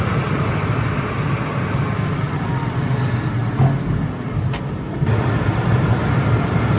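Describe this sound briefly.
Bus diesel engine and tyre and road noise at highway speed, heard from inside the cab as a steady low drone.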